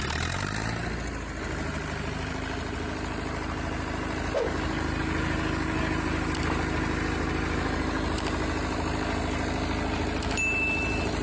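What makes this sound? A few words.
tractor engine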